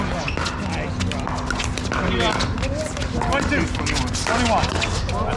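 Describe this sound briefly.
Pickleball paddles striking a plastic pickleball during a rally.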